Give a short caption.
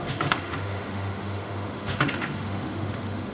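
UV coating machine with an automatic sheet feeder running: a steady machine hum.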